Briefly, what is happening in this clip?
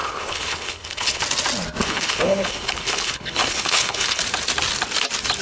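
Dry split reed strips clicking, snapping and rustling as they are handled and woven by hand into a reed mat, with sharp clicks scattered throughout.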